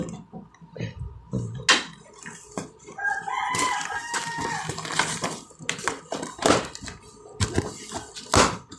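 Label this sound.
plastic bag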